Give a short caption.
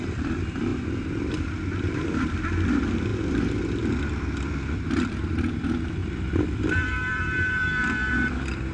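Several motorcycle engines running at low speed in a slow-moving group, a steady low rumble.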